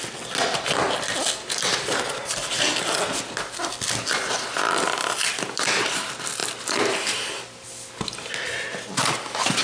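Hands prying and pulling at the flap of a cardboard Priority Mail box that resists opening: irregular scraping, rubbing and small tearing sounds of cardboard and paper, easing off briefly about three-quarters of the way through.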